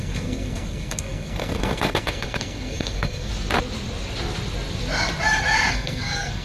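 A run of sharp clicks and taps, then a rooster crowing once for about a second near the end.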